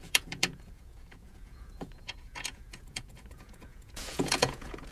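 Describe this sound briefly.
Ratchet wrench clicking in quick runs as 10 mm nuts are tightened onto the studs of an airbag control module.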